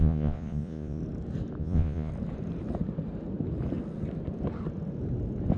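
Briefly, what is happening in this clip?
Steady low rushing of wind and river water on a body-worn microphone, with scattered sharp clicks and knocks from handling a spinning rod and reel.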